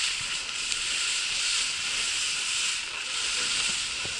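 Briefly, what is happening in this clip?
Skis hissing and scraping over groomed snow on a fast downhill run, with many short clicks and knocks from the skis and edges along the way.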